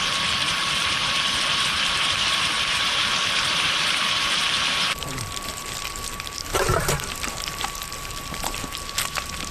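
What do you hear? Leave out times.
Bacon sizzling in a titanium fry pan on a Biolite Campstove 2, a steady hiss that swells and drops abruptly in places.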